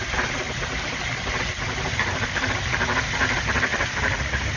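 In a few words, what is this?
duck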